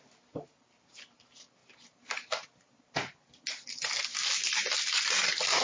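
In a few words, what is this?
card pack wrapper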